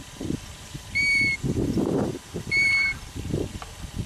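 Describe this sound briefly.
European golden plover calling.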